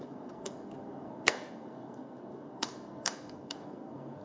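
Plastic back cover of a Smartfren Andromax C3 phone being pressed onto the body, its clips snapping into place: about six sharp clicks spread over the few seconds, the loudest about a second in.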